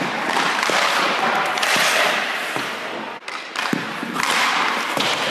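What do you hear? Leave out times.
Ice-hockey skate blades scraping and carving on the ice, with sharp strikes of sticks on pucks and pucks thudding off a goalie's pads during a shooting drill.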